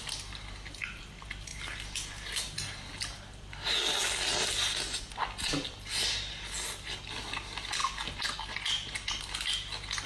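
Cooked prawns being peeled by hand: shells crackling and snapping in a run of small sharp clicks, with a longer, louder crackle about three and a half seconds in.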